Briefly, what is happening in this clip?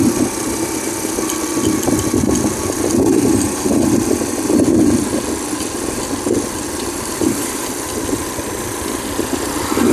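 Motorcycle on the move.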